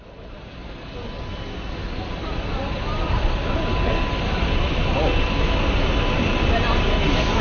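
City street ambience fading in from silence: road traffic with cars and buses, and the chatter of passing pedestrians. A brief hiss comes near the end.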